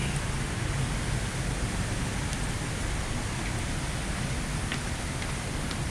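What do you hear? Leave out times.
Steady traffic noise from a busy multi-lane city road: a constant hiss over a low rumble.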